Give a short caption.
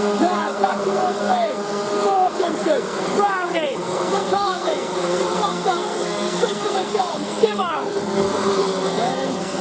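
A field of TAG racing karts' 125cc two-stroke engines running around the circuit, many engines overlapping and rising and falling in pitch as the drivers accelerate out of corners and back off for the next.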